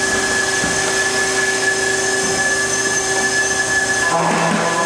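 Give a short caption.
Amada CM-100-AN CNC production cut-off saw running: a steady mechanical hum with a high whine held on one pitch.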